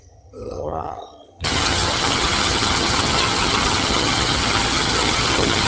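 Steady rushing of water flowing along a concrete canal, starting abruptly about one and a half seconds in.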